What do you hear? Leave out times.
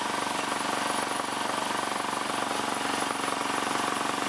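A 7¼-inch gauge miniature train on the move, heard from aboard one of its coaches. Its wheels on the rails and its locomotive make a steady, unbroken drone.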